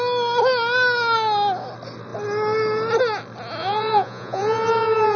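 Infant crying in a series of long wails, about five in all with short breaths between them; the crying is from teething discomfort.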